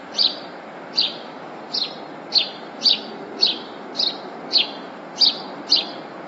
Soundscapes > Nature
Short Burst of Bird Twittering
Short clip of sparrow in an urban street, recorded on phone.
bird, chirp, sparrow, short-clip, twittering, tweet, tweeting